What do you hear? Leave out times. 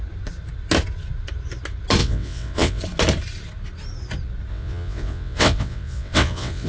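Scattered sharp clicks and knocks from the plastic case of a Lenovo IdeaPad 330 laptop being handled and taken apart at the lid and hinge.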